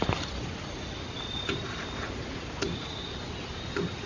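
Hydraulic ram pump running with its delivery pipe closed, its waste valve giving a few faint clicks as it cycles and drains the drive water from the bucket.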